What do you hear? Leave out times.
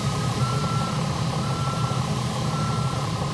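Cummins ISL9 inline-six diesel of a NABI 40-SFW transit bus running steadily, with its engine cooling fans on, heard from on board.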